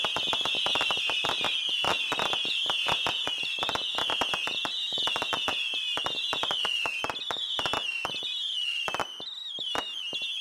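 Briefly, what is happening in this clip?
Saturn missile battery firing its small whistling missiles in a rapid stream: a continuous shrill, wavering whistle over a dense rattle of sharp pops.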